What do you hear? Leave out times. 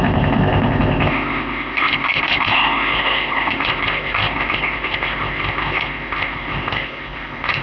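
Escorts 335 tractor's diesel engine running steadily and loud, close by, as it drives its front-mounted reaper through standing wheat.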